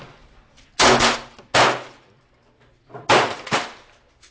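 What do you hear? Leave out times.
Gunfire from several shooters.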